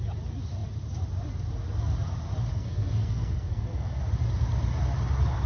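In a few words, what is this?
rumble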